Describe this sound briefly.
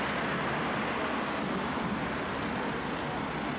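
Steady noise of busy city road traffic, cars passing close by.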